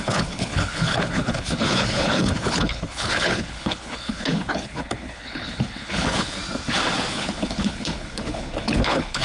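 Felt-covered boot side trim panel being pulled back and handled, with rustling, scraping and irregular clicks and knocks.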